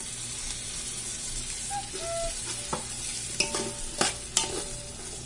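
Brinjal slices dropped into onions and herbs frying in an aluminium pot, then stirred with a metal spoon. A steady sizzle throughout, with a sharp knock as the slices land at the start and several spoon knocks against the pot in the second half, each leaving a brief metallic ring.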